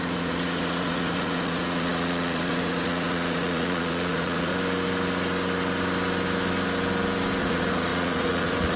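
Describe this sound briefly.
TimberKing 2520 portable band sawmill running steadily, its engine holding one pitch while the band blade cuts through a log.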